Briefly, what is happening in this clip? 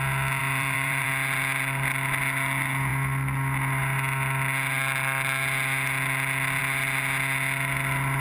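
Small unmanned aircraft's motor and propeller running steadily at a near-constant pitch, heard loud and close from the camera carried on board.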